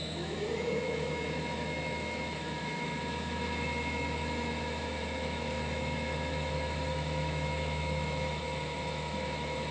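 Pipe band saw running with its blade out of the cut: a steady machine hum with several held tones, one of them rising just after the start, as the saw head swings back up. A deeper hum strengthens about two and a half seconds in.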